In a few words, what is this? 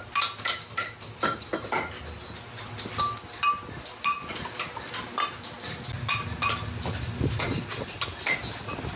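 hammer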